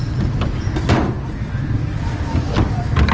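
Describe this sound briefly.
A steady low hum in the background, with scattered knocks and clicks as a plastic blender jar and utensils are handled and set down on a steel counter.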